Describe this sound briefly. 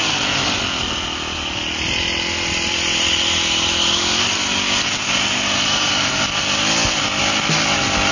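Backpack brush cutter's small petrol engine running at cutting speed while its nylon-line head cuts tall grass, with a steady high whine.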